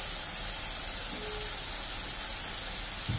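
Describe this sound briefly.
Tomato-onion masala sizzling as it fries in a metal kadai while being stirred with a spatula.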